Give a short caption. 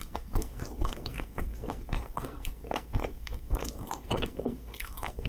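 Close-miked biting and chewing of a flaky chocolate pastry: irregular crisp crunches and crackles with wet chewing between them.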